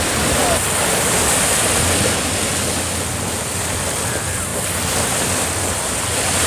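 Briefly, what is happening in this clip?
Small sea waves breaking and washing up a sandy beach.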